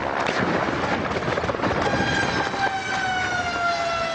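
Helicopter noise, rough and fluttering; about two seconds in, a steady whine starts and slowly falls in pitch.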